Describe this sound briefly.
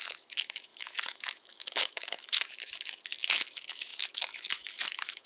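Plastic-foil trading card pack wrappers crinkling and tearing as packs are ripped open and handled, in dense bursts of rustling and crackling with two short pauses.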